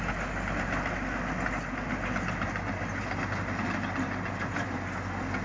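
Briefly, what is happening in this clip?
Heavy-equipment diesel engine running steadily with a low drone.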